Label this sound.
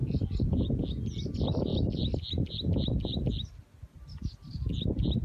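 bird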